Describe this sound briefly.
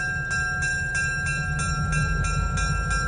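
A diesel locomotive's bell rings steadily with evenly repeated strikes as the locomotive rolls slowly toward the listener.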